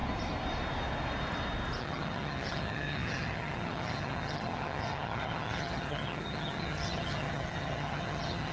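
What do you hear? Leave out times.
Cessna CitationJet CJ2's twin Williams FJ44 turbofans at low taxi power, heard from a distance as a steady low rumble with a faint high whine.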